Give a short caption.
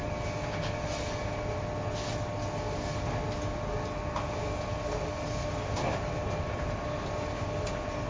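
Interior running noise of an Intercity 225 passenger coach at speed: a steady rumble of wheels on the track.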